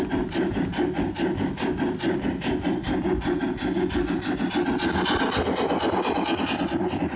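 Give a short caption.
Gauge 0 model steam locomotive pulling away.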